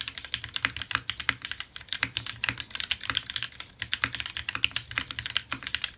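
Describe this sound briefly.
Steady fast typing on a custom mechanical keyboard: a polycarbonate-cased 65% board with a polycarbonate plate, lubed and filmed Gateron Tangerine linear switches and GMK keycaps, giving a continuous patter of keystrokes.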